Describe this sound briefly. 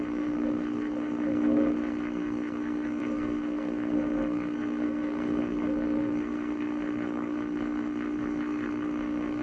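Outdoor audio recording of a steady droning hum with faint short wavering calls over it. The recordist calls these 'Bizarre Owls' and suspects Bigfoot mimicking owls, though she allows they could be ordinary owls.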